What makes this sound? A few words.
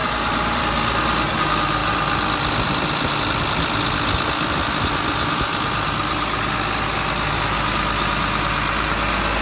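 tractor engine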